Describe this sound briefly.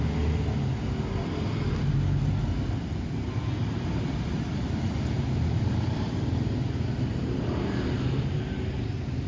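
Road traffic crossing the railway tracks: motorcycle and car engines running and passing in a steady low mix.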